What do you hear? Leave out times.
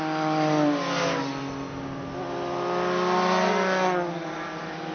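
Motorcycles riding by with their engines running, the engine pitch rising and falling several times as they accelerate and ease off.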